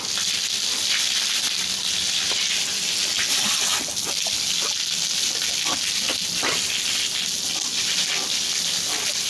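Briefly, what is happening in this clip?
A jet of water spraying with a steady hiss and pattering onto wet concrete and a German Shepherd snapping at it, with scattered small clicks and splashes.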